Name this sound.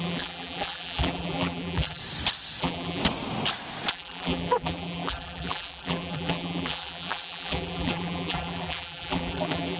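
tinikling poles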